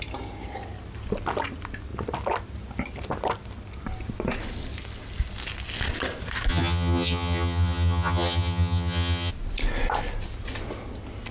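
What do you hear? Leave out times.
Close-miked chewing and biting of chhole bhature, fried bread with spiced chickpea curry, with irregular wet mouth clicks and smacks.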